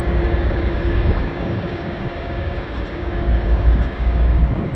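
Steady machinery hum from a car ferry, heard on its open upper deck, with a faint held tone over it. Wind gusts on the microphone, easing in the middle and picking up again near the end.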